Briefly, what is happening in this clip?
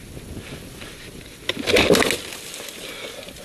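Heavy breathing close to a helmet microphone.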